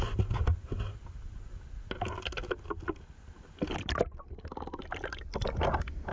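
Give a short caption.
River water splashing and sloshing around a waterproofed action camera as it is swung down and dipped through the surface of a shallow river.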